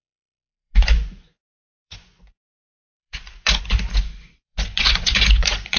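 Typing on a computer keyboard in several short bursts of rapid key clicks, the longest and loudest run near the end.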